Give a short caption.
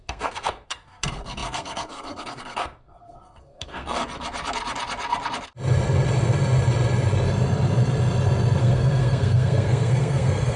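Irregular scraping and rasping strokes as the quarter-inch copper pipe is worked by hand.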